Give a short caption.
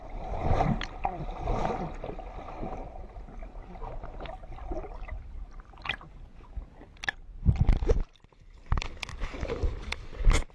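Water gurgling, sloshing and splashing around an underwater camera as it moves under and near the surface, with many sharp knocks and a few loud thumps.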